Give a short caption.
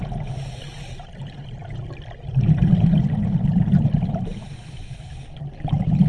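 Scuba diver breathing through a regulator underwater: a short hiss on each inhale.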